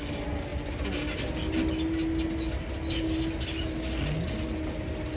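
Low steady rumble with a steady humming drone that breaks off and resumes a few times, typical of a tram running.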